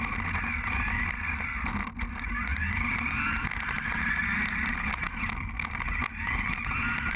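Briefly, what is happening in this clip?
Remote-controlled toy car driving, heard close up from a camera mounted on it: its electric motor whines steadily, the pitch rising and falling as it speeds up and slows.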